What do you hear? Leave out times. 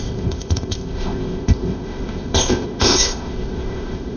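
Dishes, pots and silverware clinking and clattering in a dishwasher's racks as they are handled and loaded, in a handful of short, separate knocks.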